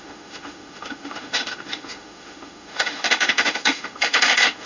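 A cloth scrubbing the inside of a food mixer's plastic housing in quick rubbing strokes, in two short bursts in the second half, after a few light scuffs. The cloth is wiping away dust and exploded-capacitor residue.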